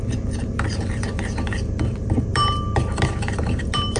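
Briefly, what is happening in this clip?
Metal teaspoon stirring a thick paste of ground linden fruit, sugar and melted oil in a ceramic bowl, clinking against the bowl.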